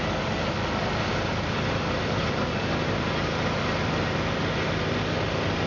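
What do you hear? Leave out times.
Two-stage snow blower's small engine running steadily under load while the machine throws snow, its note shifting slightly a couple of times.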